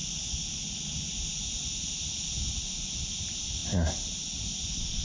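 Steady, high-pitched buzzing chorus of insects, over a low rumble of wind on the microphone. A brief grunt-like voice sound comes about four seconds in.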